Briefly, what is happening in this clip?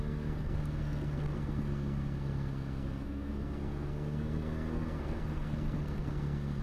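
BMW R1200RS LC's liquid-cooled boxer twin engine running at speed, its pitch stepping up and down with throttle and gear changes.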